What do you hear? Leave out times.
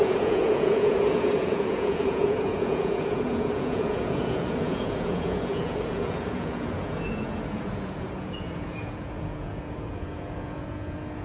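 London Underground 1995 stock Northern line train arriving at a tube platform.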